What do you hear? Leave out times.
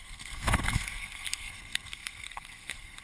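Mountain bike descending a rough, wet forest trail: wind buffeting the microphone, tyres rumbling over gravel and the bike rattling with many small knocks.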